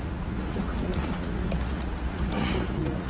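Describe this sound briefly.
Computer keyboard being typed on: irregular, separate key clicks as a word is entered slowly, letter by letter.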